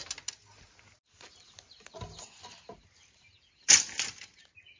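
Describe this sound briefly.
Bamboo being worked by hand: irregular sharp knocks and clatters of bamboo poles and split bamboo strips being handled, struck and laid down, with a few longer rustling scrapes.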